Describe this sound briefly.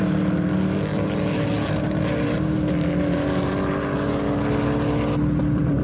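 Koenigsegg Regera and Koenigsegg One:1 twin-turbo V8s at full throttle, accelerating hard from a drag-race launch: a loud, steady engine drone rising slowly in pitch. The Regera's Direct Drive has no gearbox and does not shift, while the One:1 is heard changing gear.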